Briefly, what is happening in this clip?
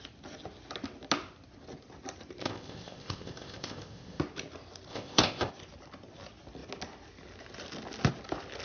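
Cardboard kit box being opened by hand and its contents slid out: scattered scrapes and taps of cardboard, with crinkling of plastic wrapping.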